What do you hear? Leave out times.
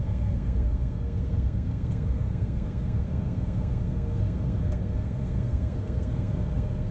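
Steady cabin noise inside an Embraer 175 regional jet: a low rumble from its GE CF34-8E turbofans and the airflow, with two steady humming tones over it.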